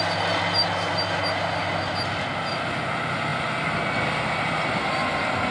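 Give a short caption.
White 4-225 Field Boss articulated four-wheel-drive tractor's Caterpillar 3208 V8 diesel running steadily under load while pulling an 11-shank chisel-plow mulch tiller eight inches deep through corn stubble.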